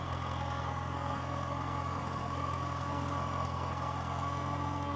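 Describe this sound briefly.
Engine of a small old red tractor running at a steady speed as it is driven along, heard close up from the tractor itself.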